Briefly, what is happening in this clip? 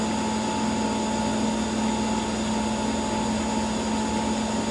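Steady electrical hum: a constant low drone with a fainter, higher tone above it, unchanging throughout.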